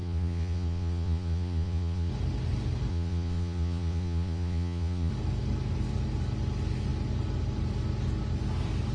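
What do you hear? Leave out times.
LiAZ-5292.71 city bus heard from inside the cabin while driving: steady engine hum and road rumble.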